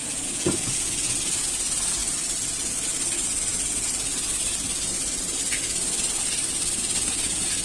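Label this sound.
sizzling oil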